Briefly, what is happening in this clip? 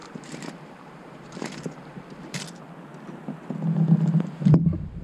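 River water lapping around a fishing kayak, with a few short splashes as a small hooked fish is brought up to the boat.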